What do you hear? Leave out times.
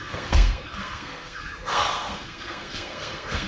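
Thuds from box jump burpees: hands and feet hitting the floor and landing on a plyo box, about five impacts at uneven spacing.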